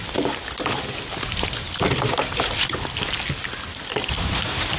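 Hands rubbing thick, wet masala paste onto raw whole chickens on a steel tray: irregular wet smearing, with a few sharp knocks against the tray.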